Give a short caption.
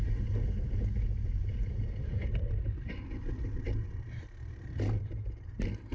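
Cyclocross bike being ridden over rough ground.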